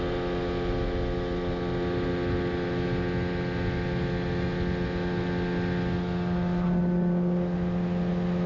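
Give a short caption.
Motorboat engine running steadily while the boat is underway: a continuous even hum.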